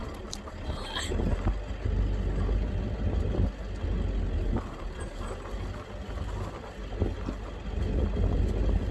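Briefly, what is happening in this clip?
Old pickup truck's engine running as it drives over rough ground, heard from inside the cab.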